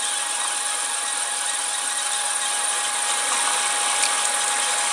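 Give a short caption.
Protomaker Sprint FDM 3D printer running as it prints: a steady whine from its motors over an even hiss.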